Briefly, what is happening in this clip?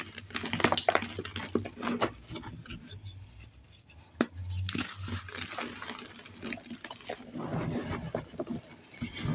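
Dyed and reformed gym chalk crushed and crumbled by hand: irregular crunches and crackles of breaking chalk, with hard fragments clicking against one another.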